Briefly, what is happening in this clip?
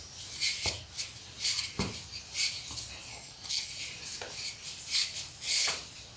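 Rolling pin rolling out wheat-flour dough on a stainless steel plate: faint rubbing with scattered light knocks and taps as the pin and plate shift.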